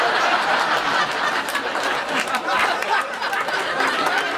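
Comedy club audience laughing together after a punchline, a dense crowd of overlapping laughs.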